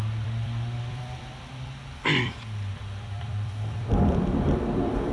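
Thunderstorm: a steady low rumble with a short sharp crackle about two seconds in, then a loud rolling thunder rumble that breaks in about four seconds in and keeps going.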